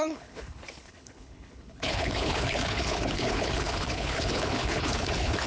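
Steady hiss of rain falling on the lake surface, starting abruptly about one and a half seconds in, after the end of a man's shout and a moment of near silence.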